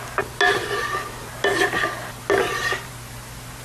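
A spoon stirring browned ground beef, onions and peppers in a ceramic slow-cooker crock, knocking against the crock with a few sharp clinks that ring briefly. The loudest clink comes about half a second in, and more follow about a second and two seconds later.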